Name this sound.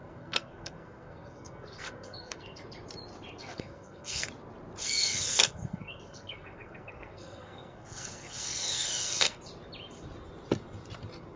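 chainsaw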